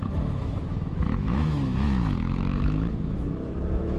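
KTM 250 Duke's single-cylinder engine running under way, heard from the rider's seat. The revs dip and rise briefly about halfway through, then climb near the end as the bike picks up speed.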